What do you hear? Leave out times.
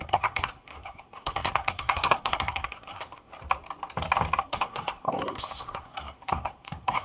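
Typing on a computer keyboard: quick bursts of keystrokes separated by short pauses.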